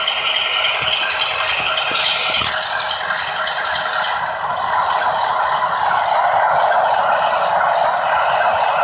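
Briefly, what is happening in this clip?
Model BNSF diesel locomotive running slowly along the layout's track: a steady rattling, scraping whir.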